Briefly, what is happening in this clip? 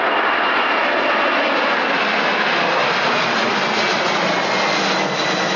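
Boeing 747 jetliner's four jet engines at takeoff power as it climbs low overhead.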